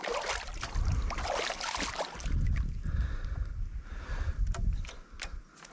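Water sloshing and splashing around a just-landed fish, with an uneven low rumble on the microphone and two sharp clicks about four and a half seconds in.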